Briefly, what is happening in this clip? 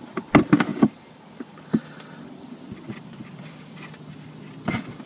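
A folding knife cutting through a thin plastic tray: an irregular run of sharp cracks and snaps as the blade punches and saws round a hole.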